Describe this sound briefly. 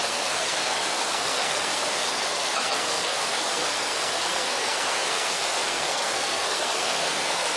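Steady, even rush of the Brooks River's flowing water.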